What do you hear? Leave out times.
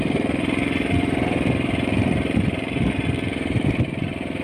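Small engine on a fishing boat idling steadily, a constant low drone with uneven low knocks under it.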